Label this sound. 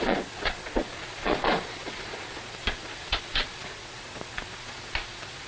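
knocks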